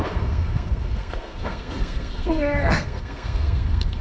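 Wind buffeting the microphone, with one short drawn-out vocal call about two and a half seconds in that falls in pitch at its end.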